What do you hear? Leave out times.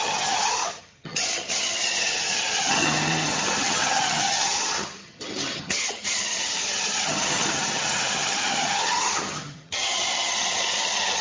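A handheld power tool runs in several bursts on the steel car body, its pitch dipping and rising as it is loaded, with short stops between bursts.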